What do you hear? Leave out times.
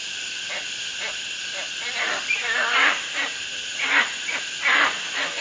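Tropical forest ambience: a steady high insect drone with repeated short animal calls.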